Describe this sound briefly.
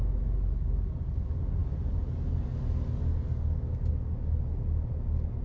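Heavy truck's diesel engine running with a steady low drone, heard from inside the cab.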